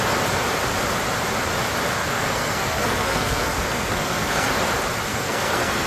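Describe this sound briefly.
Steady summer rain falling on pecan trees and grass, an even hiss.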